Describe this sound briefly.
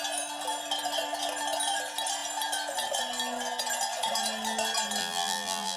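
Many bells on a grazing flock of sheep and goats clinking and clanking continuously, with a slow line of held low notes beneath them.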